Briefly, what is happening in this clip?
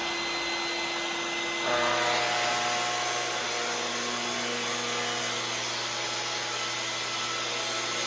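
Shop vac running steadily while dust-extracting through a hose from a Festool TS75 plunge-cut track saw.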